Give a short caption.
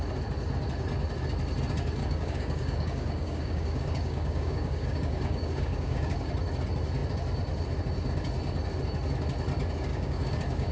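Diesel locomotive engine idling with a steady low rumble.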